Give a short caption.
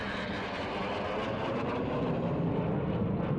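Loud, steady jet roar of a Dassault Rafale fighter's twin turbofan engines as it flies past overhead and away.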